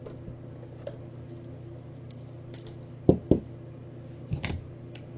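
Clicks and knocks of a clear plastic card holder being handled, with two sharp knocks a little past the middle and a smaller cluster of clicks about a second later, over a steady low hum.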